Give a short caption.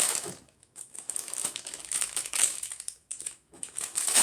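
Plastic packaging crinkling and rustling as it is handled, in irregular bursts with brief pauses.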